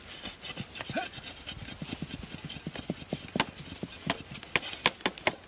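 Dry grass and brush rustling and crackling as it is pulled apart and struck with wooden sticks: a rapid series of sharp cracks and thwacks, loudest and densest about three to five seconds in.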